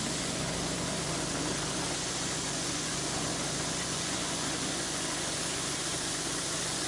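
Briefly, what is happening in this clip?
Pressure washer engine running steadily, with the hiss of high-pressure water spraying from a rotary surface cleaner onto concrete.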